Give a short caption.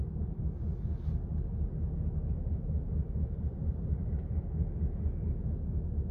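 Distant CN diesel locomotive running, heard as a steady low rumble.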